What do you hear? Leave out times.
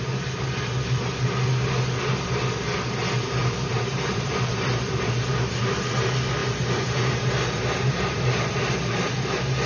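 Gas welding torch flame hissing steadily while welding a steel pipe joint with filler rod, over a steady low hum.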